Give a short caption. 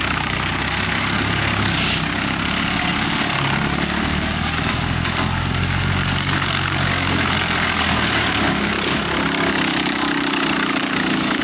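Tractor engine running hard under load while a PTO-driven drum mulcher head shreds trees and brush: a steady heavy machine noise with a dense grinding hiss, the engine note shifting as the cutter bites into the wood.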